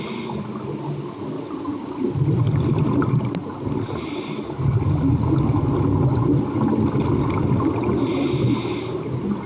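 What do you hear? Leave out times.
Scuba regulator breathing heard underwater.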